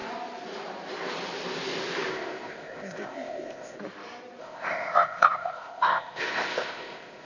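Taekwondo sparring: a quick cluster of sharp smacks, like kicks landing on a padded chest protector, with short high yelps between about four and a half and six seconds in. The first half holds a low hall murmur.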